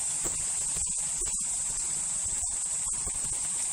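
Hot oil in a kadai sizzling steadily as small balls of idli-batter bonda are dropped in to deep-fry, a continuous high-pitched hiss of bubbling oil.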